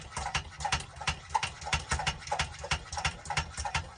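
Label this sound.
stove pump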